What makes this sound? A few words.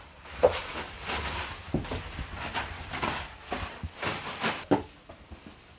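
handling noise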